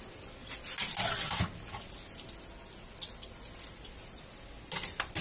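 Vegetable soup being scooped with a metal ladle from an aluminium pot and poured into a plate: liquid splashing and sloshing, with a sharp clink of the ladle about half a second in and more splashing near the end.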